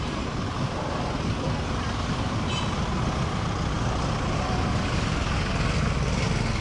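Busy street traffic: vehicle engines running with a steady low hum amid general street noise, with a brief high-pitched beep about three seconds in.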